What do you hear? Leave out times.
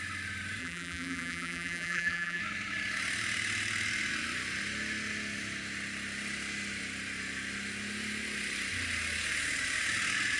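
ATV engine running while riding a rough dirt trail, its pitch rising and falling again and again with the throttle, over a steady hiss.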